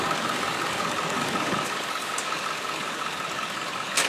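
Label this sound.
pickup truck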